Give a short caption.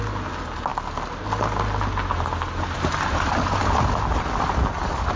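Car tyres rolling slowly over a gravel driveway, heard faintly from inside the car.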